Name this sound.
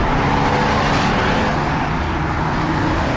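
road traffic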